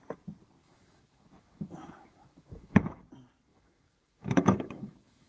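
Car rear seat cushion being pulled up and out: clicks and knocks from the seat's clips and frame, with rustling of the fabric and foam. One sharp knock a little past halfway, and a dense clatter about four seconds in.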